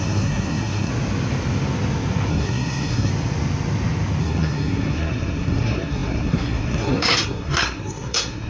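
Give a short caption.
Passenger train running along the track, a steady low rumble of the coach and its wheels heard from an open door.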